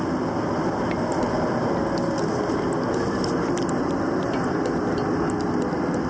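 Steady low cabin noise of a Boeing 737-800 in cruise: the rush of its CFM56-7B turbofans and airflow over the fuselage, even throughout, with a few faint ticks above it.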